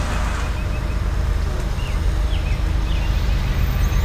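Low, steady rumble of a freight container train's cars rolling past on the track. A bird chirps a few times over it.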